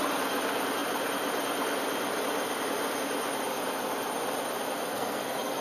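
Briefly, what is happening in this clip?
Balay T-8295 front-loading washing machine: the drum turns with a steady motor hum and a few light clicks.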